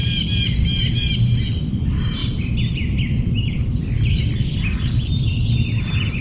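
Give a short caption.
Several songbirds singing and calling over a steady low hum.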